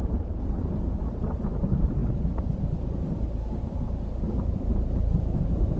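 Deep, steady rumble with a few faint crackles in it, growing a little louder in the last couple of seconds.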